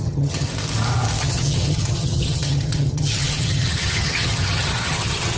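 Chicken thighs sizzling steadily on a hot flat-top griddle.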